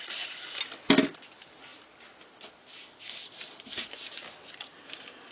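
Paper and cardstock being handled on a countertop: soft rustling and sliding as a paper fold-out is pressed down and tacked in place, with one brief thump about half a second in.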